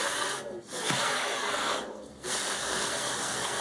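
Hard spray of water from a hose nozzle hitting a fish-cleaning table, a steady loud hiss that cuts out briefly twice.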